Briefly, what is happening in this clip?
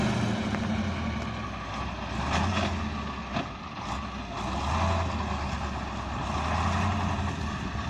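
KAMAZ truck's diesel engine revving up and down again and again under load as the truck forces its way through deep slushy snow ruts.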